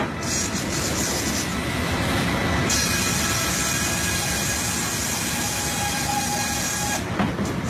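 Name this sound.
machinery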